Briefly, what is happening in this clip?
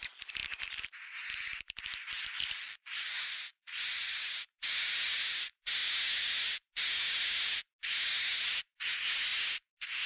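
Recorded swiftlet calls used as a roosting lure ('suara inap') to draw swiftlets into a nesting house. They begin as a busy twittering colony chatter of quick chirps.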